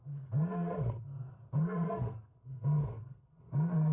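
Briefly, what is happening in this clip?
Male lion roaring: three long full roars.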